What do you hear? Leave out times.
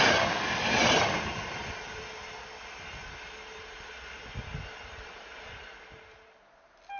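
Electric locomotive-hauled passenger train approaching and passing at speed.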